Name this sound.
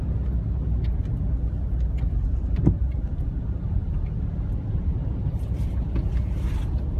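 car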